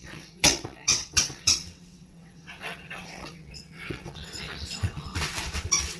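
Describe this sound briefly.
Labrador puppy at play.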